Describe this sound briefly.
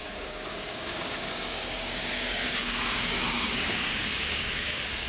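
A vehicle passing by.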